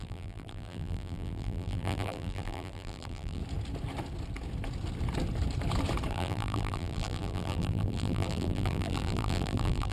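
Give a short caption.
Mountain bike descending a rough dirt singletrack at speed: a continuous rumble of wind over the GoPro's microphone and tyres on dirt, with the bike clattering and rattling over bumps and roots.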